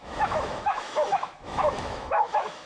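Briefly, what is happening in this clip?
Pig-hunting dogs barking again and again as they hold a boar at bay.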